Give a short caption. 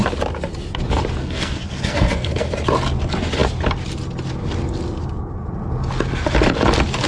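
Discarded junk being handled and rummaged through in a dumpster.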